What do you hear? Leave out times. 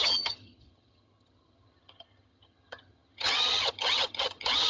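Cordless impact wrench unscrewing bolts from a Toyota 2E engine block.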